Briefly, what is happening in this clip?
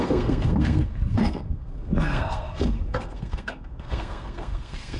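Cardboard rustling and scraping with several knocks and clunks as a bare billet aluminium 2JZ engine block is lifted out of its shipping box and handled.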